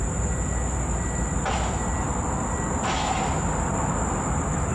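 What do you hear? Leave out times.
Distant earthmoving machinery at work: a steady low engine rumble, broken by about five sharp clanks with a short ring.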